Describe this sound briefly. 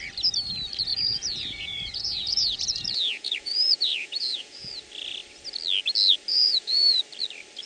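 Small songbirds singing, a fast continuous run of short chirps and rising and falling whistles.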